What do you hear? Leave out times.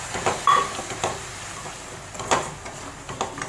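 Wooden spatula stirring grated coconut and hot palm-jaggery syrup in a pan, with scattered scrapes and knocks against the pan over a faint sizzle.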